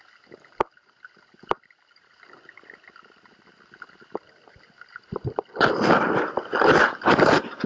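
Muffled underwater sound heard through a camera's housing: a faint steady high whine with a few sharp clicks, then from about five seconds in loud bursts of rushing, bubbling water.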